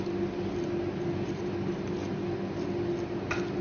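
Hands rubbing a wet spice paste onto whole fish in a metal tray: faint squishing and rubbing, with a small click near the end, over a steady low hum.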